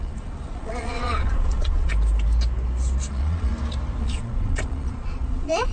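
A young girl's voice over a steady low rumble: a short wordless vocal sound about a second in, a few small clicks and taps, then a rising questioning "Ne?" at the end.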